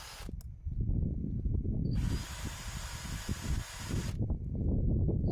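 Makita cordless drill spinning a round file against a chainsaw chain's cutter teeth to sharpen them, with a rasping grind of file on steel. The drill runs in short bursts: it stops just under half a second in, starts again about one and a half seconds in, and starts once more near the end, each time with a brief rising whine.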